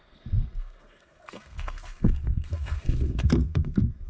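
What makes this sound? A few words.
kayak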